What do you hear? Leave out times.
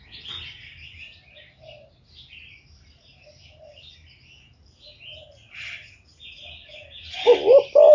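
Female spotted dove cooing.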